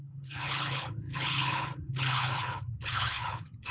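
Hand-milking a cow: four squirts of milk hiss into a part-filled steel bucket, about one a second.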